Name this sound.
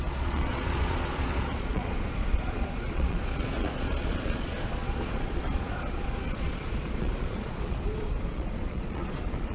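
ambient noise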